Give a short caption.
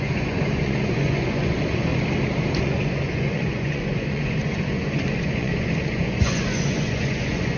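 Steady drone of a fire engine's motor running at the scene, with scattered sharp pops from the burning pickup truck.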